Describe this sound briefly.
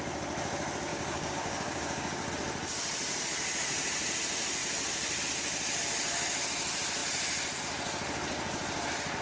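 Table-mounted circular sawmill blade ripping gempol wood into boards: a steady machine drone under the high, rushing sound of the blade in the cut.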